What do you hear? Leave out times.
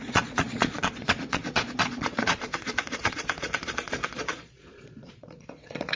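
Hand tool cutting wood on a workbench: a few separate knocks of wood on wood.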